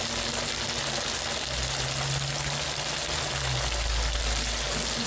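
A pan of onion, garlic, pepper and tomato sauce sizzling steadily on the hob, with a low rumble swelling about four seconds in.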